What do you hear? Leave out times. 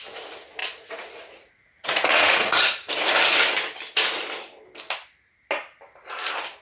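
Wooden Zig & Go toy pieces clattering and knocking on a wooden floor as they are picked up and put down, in many separate knocks.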